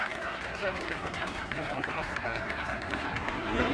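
Spectators and players shouting and calling out as a goal is celebrated, with drawn-out cries over steady outdoor noise.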